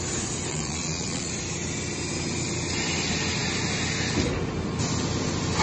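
Steady hissing machinery noise from a rotary-table concrete press that moulds sidewalk blocks.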